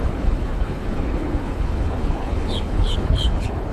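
Deep, steady rumble of the Blue Angels' C-130J Hercules's four turboprop engines as the aircraft climbs away after takeoff. Five short, high chirps come in the last second and a half.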